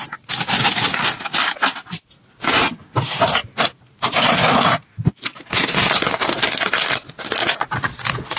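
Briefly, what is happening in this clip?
Plastic packaging and paper crinkling and rustling as they are handled during order packing, in short irregular bursts broken by brief silences.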